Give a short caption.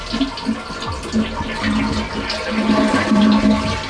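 Toilet flushing with its water supply shut off, the tank emptying through the bowl.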